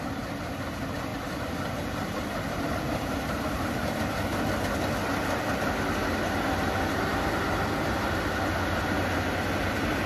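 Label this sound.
combine harvester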